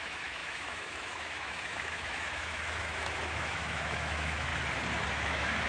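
Small woodland waterfall splashing down a rock ledge into a stream: a steady rushing hiss that grows a little louder over the few seconds.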